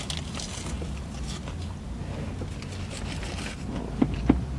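Soft crinkling of a paper burger wrapper handled while a burger is bitten and chewed, with two small clicks near the end.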